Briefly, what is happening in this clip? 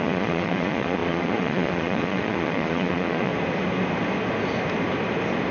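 Steady cabin noise inside an Airbus A380-800 in flight: an even drone of engines and rushing air, with a few faint clicks along the way.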